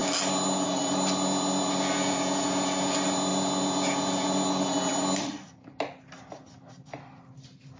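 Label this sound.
lathe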